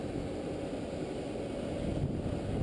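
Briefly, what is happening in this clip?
Go-kart running at speed, heard onboard: its motor note dips as it slows for corners and climbs again as it accelerates out, over a steady low rumble.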